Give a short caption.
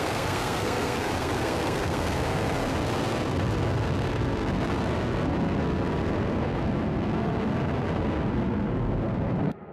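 Jet engines of four F/A-18 Hornets, two F404 turbofans each, at takeoff power as the formation climbs away.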